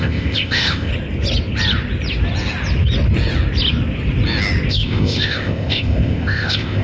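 A flock of gulls calling over the water: many short, arched, harsh calls overlapping one another, over a low rumbling noise that is strongest about two and a half seconds in.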